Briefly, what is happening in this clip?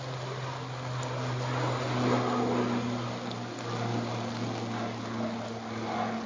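ATR 42 twin-turboprop airliner climbing out after takeoff.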